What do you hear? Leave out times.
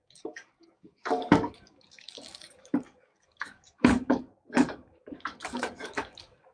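A clear plastic bag crinkles and rustles in irregular bursts as a fan-mounted water-cooler radiator wrapped in it is handled inside a PC case, with a few sharp clicks and knocks among the rustling.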